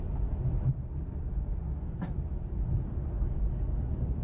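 Scania coach under way: steady low rumble of engine and road noise heard from inside the bus, with a single sharp knock about two seconds in.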